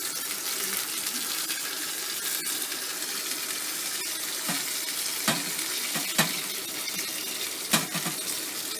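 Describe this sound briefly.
Yogurt-marinated chicken pieces sizzling steadily in oil in a frying pan.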